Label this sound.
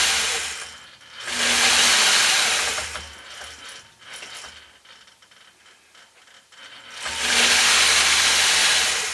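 quilting machine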